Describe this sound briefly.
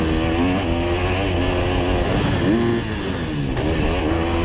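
GasGas motocross bike's engine being ridden hard on a dirt track, revving up and down over and over, its pitch climbing and dropping with the throttle and gear changes.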